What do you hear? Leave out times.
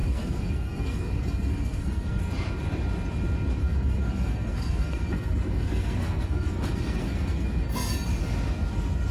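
Freight cars rolling past close by: a steady low rumble of steel wheels on rail.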